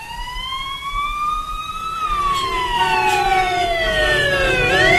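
Wailing siren fading in, its pitch rising slowly for about three seconds, falling for about three, then starting to rise again near the end. A low rumble and a steady hum build up beneath it from about halfway in.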